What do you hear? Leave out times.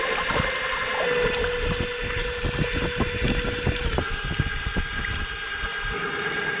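Small electric trolling motor pushing a kayak.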